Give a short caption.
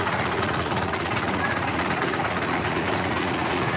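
Big Thunder Mountain Railroad mine-train roller coaster running along its track: a loud, steady rattling rumble of the cars' wheels and couplings.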